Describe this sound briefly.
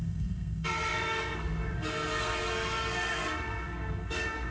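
A CPR diesel locomotive's chime air horn sounds a held chord over a steady low rumble.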